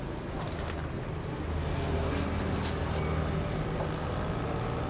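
Puffed krupuk crackers crackling and crunching as they are broken by hand onto plates, with a few sharp crackles in the first three seconds, over a steady low mechanical hum.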